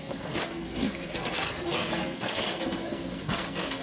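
Diesel engine of a tracked excavator running steadily, with irregular clanks and knocks as its bucket works through rock and mud.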